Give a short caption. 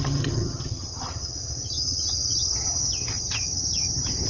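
Steady high-pitched drone of insects.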